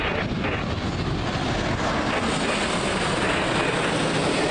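Japan Airlines Boeing 787 passing low overhead on landing approach with gear down, its twin jet engines giving a loud steady rumble and rush that grows brighter and hissier from about two seconds in.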